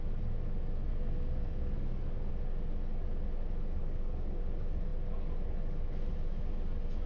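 Scania K280UB city bus's rear-mounted diesel engine running steadily as heard on board: a constant low drone with a steady whine held at one pitch.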